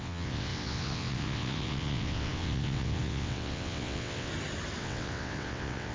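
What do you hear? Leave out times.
Road traffic on wet streets.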